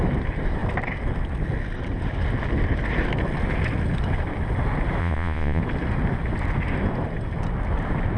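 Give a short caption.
Wind buffeting a GoPro Hero3's microphone while a Commencal Supreme downhill mountain bike rattles and its tyres rumble over a rocky gravel trail at speed. The noise is steady.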